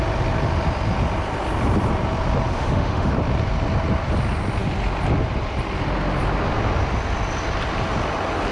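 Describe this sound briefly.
Engine-driven generator running steadily.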